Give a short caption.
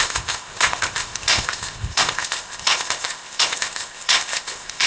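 A pellet air rifle being handled.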